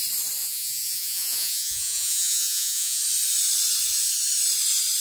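Aerosol can of Herculiner spray-on bed liner spraying a coat: a steady, slightly wavering hiss.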